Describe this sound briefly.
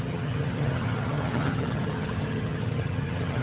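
Drum wood chipper driven by a Scania DC16 V8 diesel, running hard while chipping a large log.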